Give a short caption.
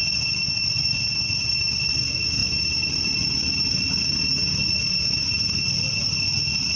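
Insects droning in the trees.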